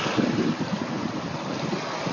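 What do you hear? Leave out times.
Ocean waves washing ashore.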